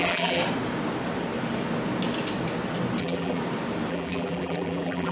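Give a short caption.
Small metal parts and tools clinking as they are handled on a workbench during assembly.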